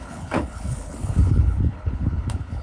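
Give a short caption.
An SUV's tailgate being worked and things handled in its boot: a few scattered clicks and knocks over a low rumble.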